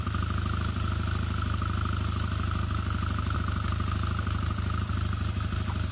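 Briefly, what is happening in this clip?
1986 Honda Rebel's air-cooled parallel-twin engine on a cold start.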